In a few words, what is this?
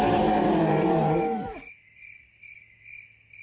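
crickets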